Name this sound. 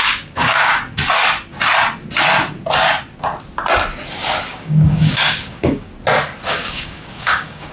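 kinetic sand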